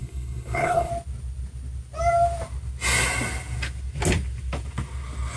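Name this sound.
cat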